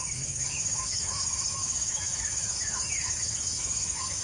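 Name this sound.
birds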